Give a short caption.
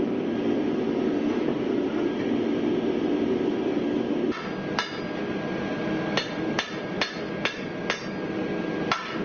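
Hand hammer striking a glowing bowie knife blade on an anvil.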